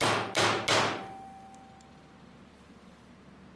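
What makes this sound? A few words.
mallet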